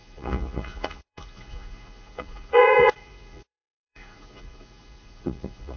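A car horn gives one short honk about three seconds in. Low rumbles and thumps come before and after it.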